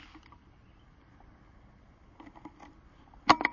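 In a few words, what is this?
rifle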